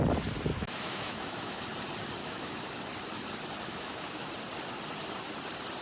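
Brief wind buffeting on the microphone, then a sudden change to the steady, even rush of muddy floodwater pouring down a street.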